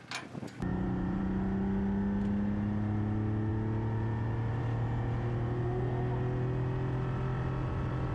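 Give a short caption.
Ferrari Dino 246's 2.4-litre V6 heard from inside the cabin, pulling steadily on the track with its revs climbing slowly.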